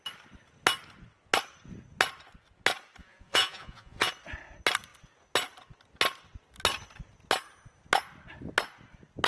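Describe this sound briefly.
Hammer blows on top of a log set on the blade of a ring-frame kindling splitter.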